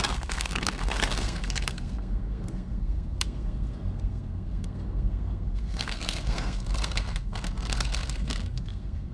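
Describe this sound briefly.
Crinkling of Doritos chip bags being handled and turned over in the hand, in two spells.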